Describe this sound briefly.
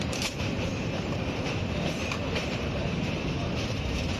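Passenger train running along the track: a steady rumble and rush of wheels on rails.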